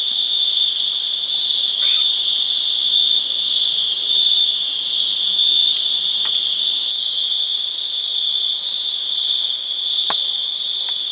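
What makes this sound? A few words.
crickets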